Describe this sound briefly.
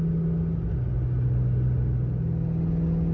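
2003–04 Ford Mustang SVT Cobra's supercharged 4.6-litre V8 running at a steady highway cruise, heard from inside the cabin.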